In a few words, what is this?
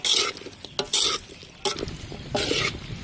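spatula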